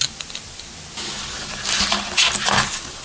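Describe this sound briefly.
Soft handling sounds of an iPhone box and its contents: paper and cardboard rustling, with light clicks and taps as the phone, paper insert and coiled USB-C to Lightning cable are lifted out.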